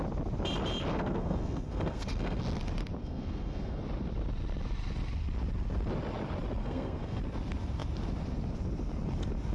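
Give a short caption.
Steady wind rumble on the microphone with a motorcycle engine running underneath, heard from a motorcycle riding along a road.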